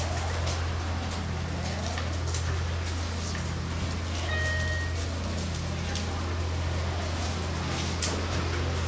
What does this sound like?
Sound mixed for the podcast Made Up Talk show.